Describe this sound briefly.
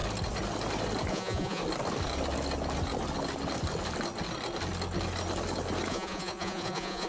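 Small electric motor driving a miniature shaker sieve through a gear and crank rod: a fast, continuous mechanical rattle as the mesh tray shakes rice grain.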